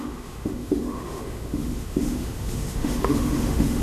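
Marker pen writing on a whiteboard in a series of short, irregular strokes, over a steady low hum.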